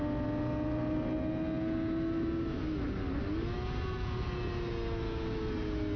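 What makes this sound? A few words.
motorcycle engine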